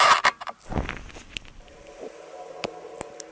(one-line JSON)
{"title": "Glienicke Brucke, Potsdam secret code", "latitude": "52.41", "longitude": "13.09", "altitude": "27", "timezone": "GMT+1"}